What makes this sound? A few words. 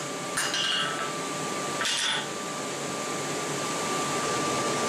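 hammer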